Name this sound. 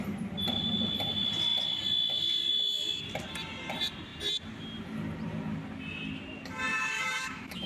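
vehicle horn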